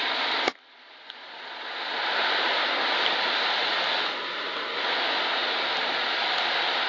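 Steady rushing of the Snoqualmie River running high near flood stage. About a second in, a click cuts the sound off, and it fades back up over the next second or two.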